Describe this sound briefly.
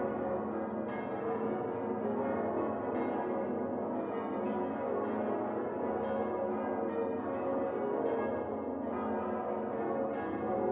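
Full peal of the Domtoren's great swinging church bells, all bells hand-rung together, heard from inside the bell chamber. Many overlapping strikes over a continuous ringing, steady in loudness throughout.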